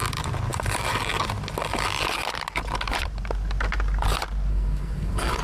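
Toy blister pack being torn open by hand: the paper backing card and the plastic blister crackle and crinkle in irregular bursts. A low rumble runs underneath from about halfway.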